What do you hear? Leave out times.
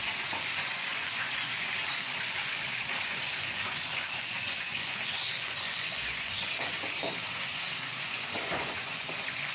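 Whole small salay-salay fish frying in a pan of hot oil: a steady sizzle with scattered crackles and pops, mixed with a lidded pot of vegetables at a rolling boil.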